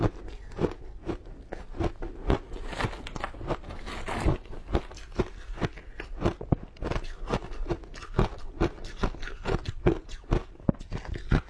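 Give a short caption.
Shaved ice dusted with matcha and milk powder being bitten and chewed: a dense, continuous run of crisp crunches.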